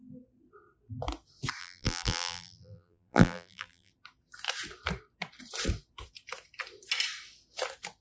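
Close-up handling of soft modeling clay and a plastic seashell mold: irregular squishing, crackling and clicking, with one sharp click about three seconds in.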